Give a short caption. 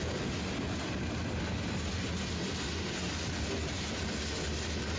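Loaded covered hopper cars of a freight train rolling past at close range: a loud, steady rumble of steel wheels on rail.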